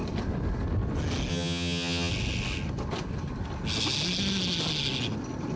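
Alpine coaster sled running down its metal tube rail: a steady rumble of the wheels mixed with wind on the microphone. A high hiss comes twice, each time for about a second and a half.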